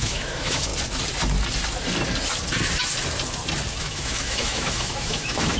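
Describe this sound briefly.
Quail giving a few short, soft calls while wood shavings rustle as they are scooped from a plastic bucket and tossed by hand.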